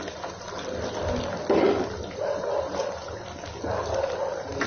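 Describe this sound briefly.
Poha-and-spinach cutlets deep-frying in hot oil: a steady bubbling sizzle with fine crackles.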